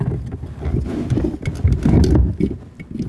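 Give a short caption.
Handling noise as a plastic panel is pressed into a car's interior trim panel and bolted on with automotive fasteners.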